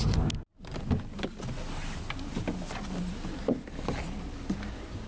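Low steady road and engine rumble inside a moving car's cabin, cut off abruptly about half a second in; then a few sharp knocks and clicks as a person climbs out of a parked car.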